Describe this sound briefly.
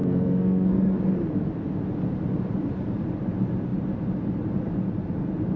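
BMW X7 M60i's twin-turbo V8 heard from inside the cabin.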